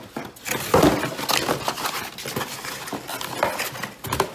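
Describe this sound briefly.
Cardboard shipping box and paper packing being handled: flaps rustling and scraping, with scattered knocks.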